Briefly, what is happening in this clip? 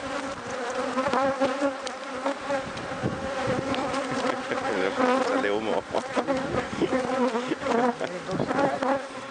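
Honeybees buzzing around an opened hive: a dense, steady hum, with single bees' pitch rising and falling as they fly close past. Scattered clicks and knocks of the wooden hive frames being handled run through it.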